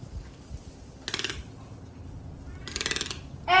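Toco toucan making two short rattles of rapid clicks, about a second and about three seconds in.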